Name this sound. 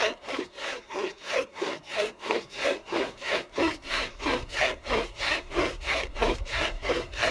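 hand saw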